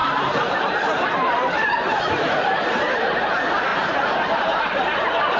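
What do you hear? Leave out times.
A large studio audience laughing without a break, a dense, even wash of laughter.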